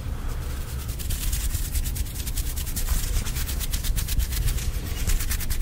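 Hands rubbing softly close to the microphone, with a fine, rapid crackle that thickens from about a second in.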